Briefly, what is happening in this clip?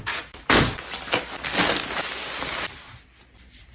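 Parcels being unpacked by hand on a wooden table: plastic bags and a bubble mailer rustling and crinkling, and cardboard boxes knocking down on the tabletop with thunks. The sounds come in separate bursts, with several short, sudden silences between them.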